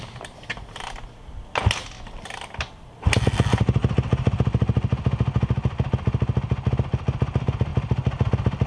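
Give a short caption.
A 2011 Honda CRF250R's single-cylinder four-stroke engine being kick-started for the first time after a top-end rebuild. A few knocks of the kick-starter come first.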